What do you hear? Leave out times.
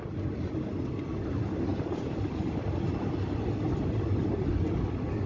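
Passenger train running at speed, a steady rumble of wheels on rails and wind past an open carriage door.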